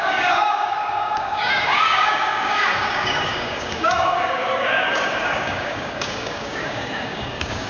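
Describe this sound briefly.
Basketball being dribbled on a hardwood gym floor during a youth game, with repeated sharp bounces and sneakers squeaking as players run and cut.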